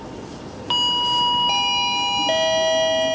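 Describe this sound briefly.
A three-note descending chime.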